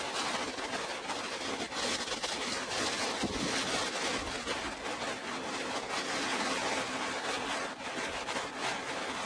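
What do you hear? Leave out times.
Heavy rain pelting a car's roof and rear window, heard from inside the car.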